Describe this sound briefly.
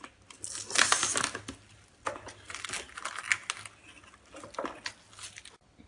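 Plastic cling film crinkling and rustling in several bursts as it is pulled from its box and stretched tight over a bowl.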